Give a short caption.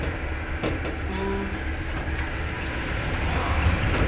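Steady low rumble of an Ezh3 Moscow Metro subway car heard from inside.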